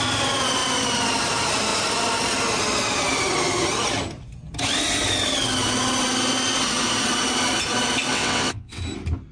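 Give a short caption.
Electric drill running in three long bursts with short stops between them, its motor pitch sagging and recovering as it bites: it is cutting the openings for built-in electrical sockets in a sideboard.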